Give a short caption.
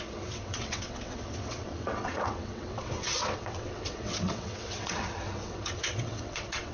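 Irregular light clicks and ticks from pet hair clippers being worked through an old dog's fur.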